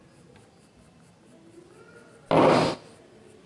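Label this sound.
pencil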